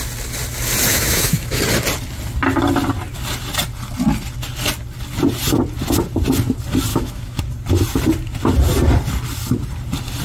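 A cat chewing and tearing at a piece of raw fish: a run of short, irregular wet clicks and crunches.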